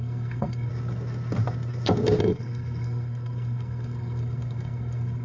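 Kitchen clatter at a griddle: a few light clicks, then a short burst of clattering knocks about one and a half seconds in, as batter bottles and utensils are handled, over a steady low hum.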